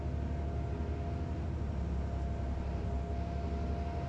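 Steady low rumble of a moving passenger train car heard from inside, with a faint steady whine above it.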